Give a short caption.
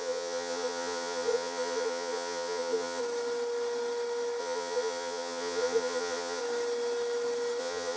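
Craftsman shop vacuum running steadily: a high, even motor whine over the rush of air as the hose sucks up fine demolition debris from the floor.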